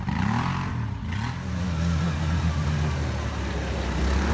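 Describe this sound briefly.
Quad bike (ATV) engines revving over and over, the pitch rising and falling.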